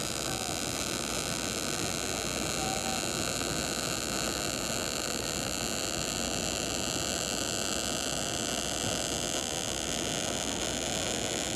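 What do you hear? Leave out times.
MIG welding arc burning as a bead is run along sheet metal: a steady, unbroken hiss.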